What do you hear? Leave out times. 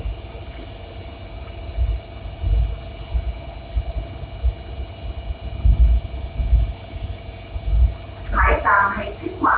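Hong Kong Light Rail car running along the track: a low rumble with uneven thuds from the wheels and a steady electrical hum.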